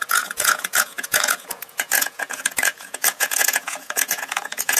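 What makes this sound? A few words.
wrench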